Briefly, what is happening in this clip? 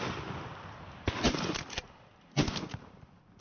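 Shotgun blasts during a deer drive.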